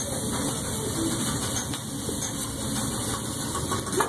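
Food sizzling on a teppanyaki flat-top griddle as a steady noise, with a few light taps of a metal spatula on the steel, the clearest about three and a half seconds in.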